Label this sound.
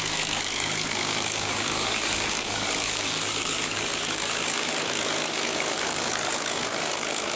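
aircraft engine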